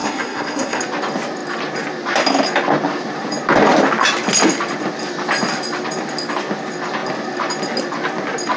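A German Shepherd scrambling onto a running treadmill, with scattered knocks and a loud thump about three and a half seconds in over the treadmill's steady noise.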